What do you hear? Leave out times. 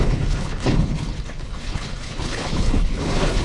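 Black plastic trash bag rustling and crinkling as gloved hands grab it and pull it open, with several sharper crackles and shifting thumps of the rubbish inside.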